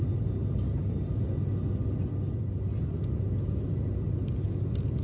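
Steady cabin drone of an ATR 72-600's twin turboprop engines and propellers in flight, a strong low hum with a few steady tones above it. Near the end, a few short crinkles of a plastic snack bag being handled.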